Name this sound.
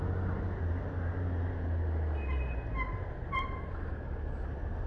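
motorcycle engine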